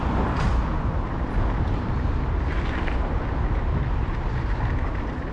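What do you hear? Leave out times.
Wind buffeting the microphone of a bike-mounted camera while riding along a city street, with road traffic.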